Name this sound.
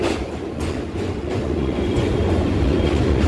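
train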